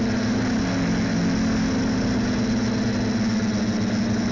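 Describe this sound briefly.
TBS Discovery quadcopter's electric motors and propellers buzzing in flight, the pitch wavering up and down as the throttle changes, over a steady high hiss.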